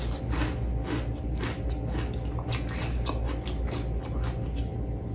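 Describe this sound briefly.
A person chewing crunchy ridged potato chips close to a clip-on microphone, giving a run of sharp, irregular crunches.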